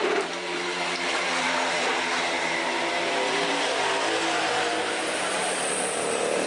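A motor vehicle engine running steadily, its pitch wavering a little.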